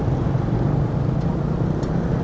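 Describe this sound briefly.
Busy city street traffic: motorbike and car engines running in a steady rumble.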